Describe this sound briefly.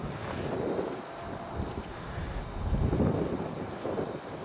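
Wind buffeting the microphone outdoors.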